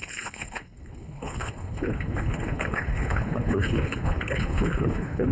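Sticky rubber tire-repair plug strips being handled and pulled apart by gloved hands, an irregular crackling and crinkling.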